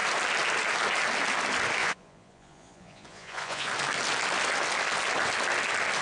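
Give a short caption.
Audience applauding steadily.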